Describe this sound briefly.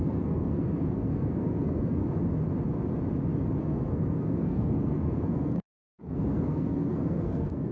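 Jet airliner in flight.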